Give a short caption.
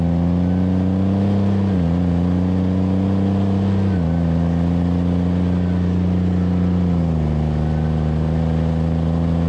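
JCB Fastrac 3230 Xtra tractor's six-cylinder diesel engine running on the move.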